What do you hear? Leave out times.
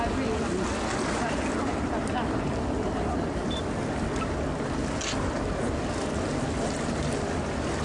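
Open-air waterfront ambience: steady wind noise on the microphone and water lapping, with faint background voices and a few light clicks.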